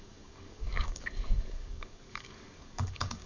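Computer keyboard keys being typed: a handful of scattered, irregular keystroke clicks.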